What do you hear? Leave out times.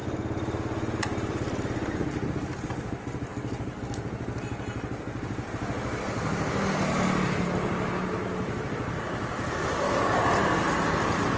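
Street traffic: a motorcycle engine running steadily close by, with cars and motorbikes passing.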